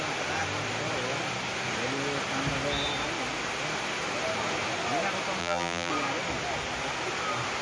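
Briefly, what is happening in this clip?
A steady, loud rushing noise with faint, scattered shouting voices of players and onlookers.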